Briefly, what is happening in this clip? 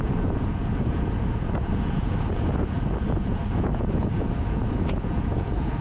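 Loud, steady wind rush buffeting the microphone, a dense low rumble with a few faint ticks through it.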